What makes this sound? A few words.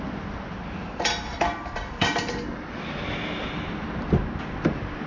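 pressure washer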